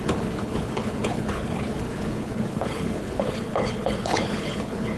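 Wire whisk clinking against a glass mixing bowl while stirring flour into a wet batter: a scatter of light taps and scrapes, busiest about four seconds in.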